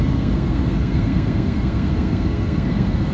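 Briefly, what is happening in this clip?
Steady cabin noise inside a Boeing 737-900: an even low rumble with a few faint, steady whining tones above it.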